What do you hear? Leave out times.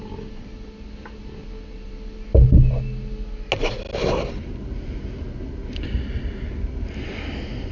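Handling of a homemade wooden six-bottle carrier loaded with beer bottles: a few light knocks.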